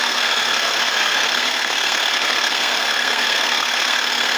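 DIY paint shaker running at full speed: a variable-speed electric drill's motor whines steadily while it shakes a quick-grip clamp holding a jar of metallic model paint.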